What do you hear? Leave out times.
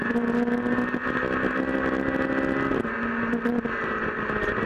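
Peugeot 208 R2 rally car's 1.6-litre four-cylinder engine under hard acceleration, heard from inside the cabin.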